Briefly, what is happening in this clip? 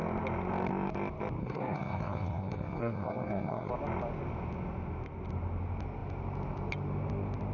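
Street traffic noise and a steady low rumble while moving along a wet city street, with muffled voices in places.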